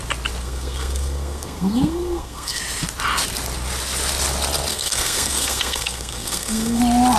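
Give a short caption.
Hands rustling through a dry-grass nest and quail eggs clicking together as they are dropped into a wicker basket.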